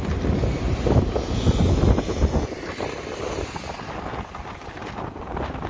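Wind buffeting the microphone over a background of street traffic noise, the low rumble easing after about two and a half seconds.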